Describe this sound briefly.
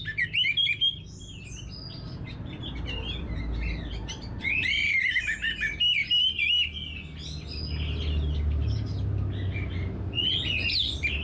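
Orange-headed thrush singing.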